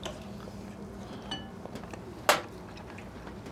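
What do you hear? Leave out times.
Cutlery and dishes clinking at a meal table: a few separate sharp clinks.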